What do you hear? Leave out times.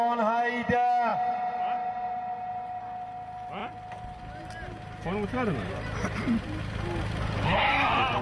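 A man's loud, drawn-out calls.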